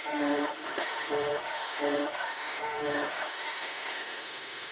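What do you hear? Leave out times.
Benchtop hollow-chisel mortiser running steadily while cutting mortises in wood, its motor sound growing louder and softer as the chisel plunges.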